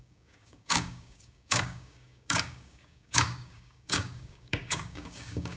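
Clear slime pressed and squished flat by hand, giving a series of sharp, crisp pops, a little faster than one a second.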